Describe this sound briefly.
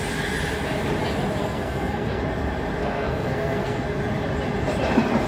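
Class 455 electric multiple unit running at speed over the many tracks and pointwork, heard from inside the carriage.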